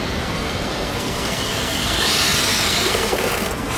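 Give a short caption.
1:10 scale HSP Flying Fish RC drift car's electric motor whining up and down in pitch as it accelerates and slows while drifting, over a steady hiss.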